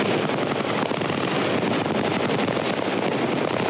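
Dense, continuous crackle of rapid gunfire from several rifles firing at once, starting abruptly and holding an even level.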